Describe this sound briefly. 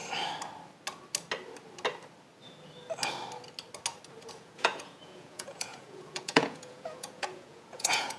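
Metal hand tools and engine parts clinking and knocking now and then as a motorcycle engine is put back together.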